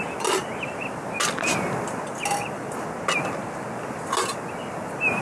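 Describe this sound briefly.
Wood fire crackling in a small folding Firebox twig stove.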